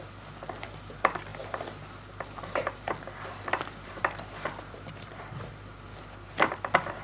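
Wire hand whisk stirring a thick dough in a glass bowl: irregular clicks and taps of the whisk against the glass, with a quick run of strikes near the end.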